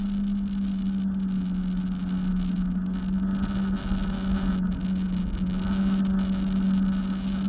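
Jet ski engine running at a steady speed, its pitch dipping slightly around the middle.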